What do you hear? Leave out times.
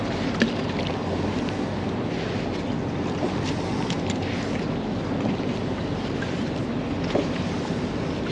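Magnet-fishing rope being hauled in by gloved hands.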